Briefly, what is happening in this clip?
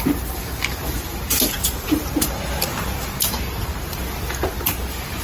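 Footsteps climbing stairs.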